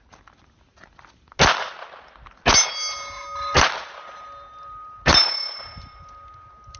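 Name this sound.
pistol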